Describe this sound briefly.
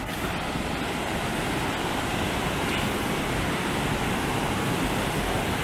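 Steady rushing of a fast mountain river's whitewater rapids.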